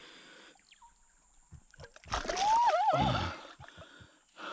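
Hooked catfish thrashing and splashing in the shallows as it is hauled in on a hand line, a loud splash about two and a half seconds in lasting about a second, with a short, wavering high-pitched cry over it.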